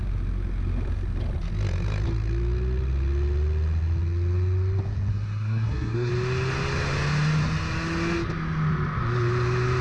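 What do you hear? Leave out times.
Kia Elan's stock-exhaust 1.8-litre naturally aspirated four-cylinder, heard from inside the cabin.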